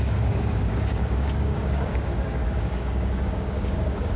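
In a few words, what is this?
excavator engine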